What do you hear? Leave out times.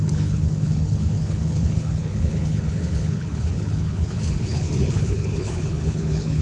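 Steady low rumble.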